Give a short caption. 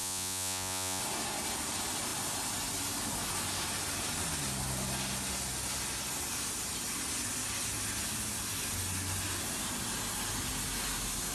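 Steady hissing workshop noise with a low hum underneath that steps up and down in pitch.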